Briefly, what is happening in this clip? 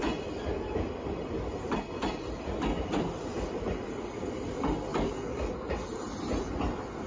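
JR Kyushu 817 series electric train running past, its wheels clattering over rail joints and points in a long run of sharp, uneven knocks.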